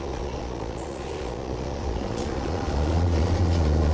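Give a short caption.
Inside an Iveco Urbanway 12 Hybrid city bus pulling away.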